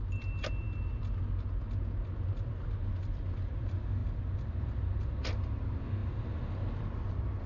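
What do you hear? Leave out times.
Steady low rumble of engine and road noise inside a moving car's cabin.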